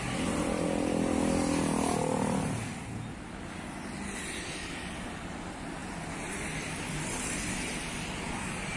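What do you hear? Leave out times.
Road traffic passing close by: trucks, including a Hino 500 car-carrier truck, and motorcycles, with a steady rumble of engines and tyres.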